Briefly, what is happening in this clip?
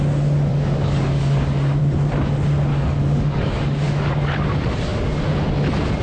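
Suzuki DF100 four-stroke outboard running under way at speed, a steady low engine hum over rushing water and spray along a fibreglass hull, with wind buffeting the microphone.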